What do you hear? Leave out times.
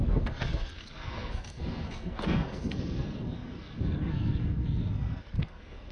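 Wind buffeting the microphone and the rumble of a bicycle rolling along paved streets, with irregular knocks and rattles from bumps in the road.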